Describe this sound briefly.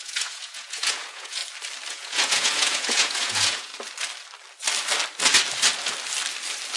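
Sheets of newspaper rustling and crackling as they are leafed through and shaken open, in irregular bursts.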